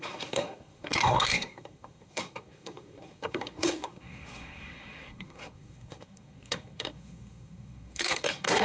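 Small sharp clicks and taps of miniature plastic toy kitchen pieces being handled and set down. Near the end, a wavering tone that wobbles rapidly in pitch for about a second.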